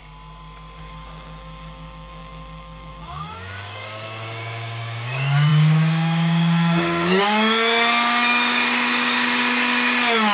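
Upgraded DC spindle motor of a Woodpecker 3018 CNC, run from a pulse-width-modulation speed controller, speeding up in steps from about three and a half seconds in, holding a steady whine, then slowing down near the end. A thin steady high whistle runs underneath.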